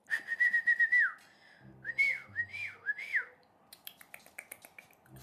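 A person whistling to a puppy: one held high note that drops off at its end, then three short rising-and-falling whistles, followed by a few light clicks.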